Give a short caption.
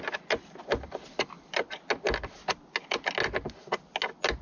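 Metal clicks and clinks from a hand tool and battery cable clamps as the cables are refitted and tightened on the terminals of a new truck battery. The clicks are irregular, some coming in quick runs.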